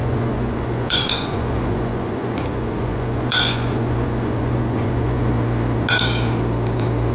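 Metal fork clinking against a ceramic plate of stir-fry: three short ringing clinks roughly two and a half seconds apart, two of them doubled, with a few fainter ticks near the end, over a steady low hum.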